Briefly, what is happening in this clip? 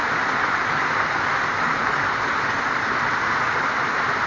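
Small waterfall pouring over boulders close by: a steady, loud rush of falling and splashing water that does not change.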